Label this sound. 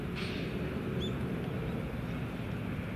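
jet aircraft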